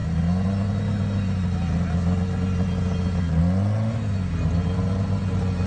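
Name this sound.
race car engine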